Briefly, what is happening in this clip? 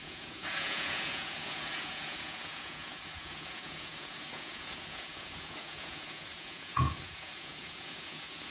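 Smash burger patties of beef mince sizzling on a hot flat-iron griddle.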